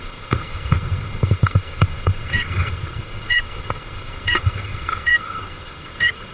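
Paragliding variometer giving short, faint high beeps about once a second, five of them from a little before halfway on. Earlier, a quick run of soft knocks and clicks.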